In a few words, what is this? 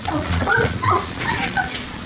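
puppy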